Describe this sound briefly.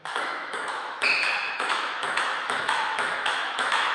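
Table tennis rallies.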